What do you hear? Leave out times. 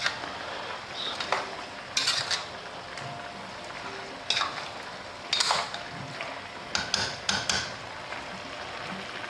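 Plastic spoon stirring chicken pieces in a large metal pot.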